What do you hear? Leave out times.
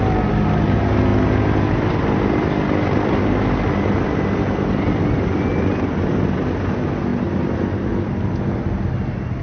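Three CH-53-type heavy-lift helicopters flying low overhead, a dense rotor and engine drone that slowly fades as they pass.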